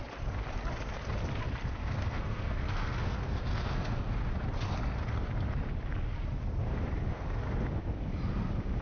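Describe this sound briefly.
Wind rushing over the microphone during a fast mountain-bike descent: a continuous loud low rumble with the clatter and knocks of the bike over rough ground.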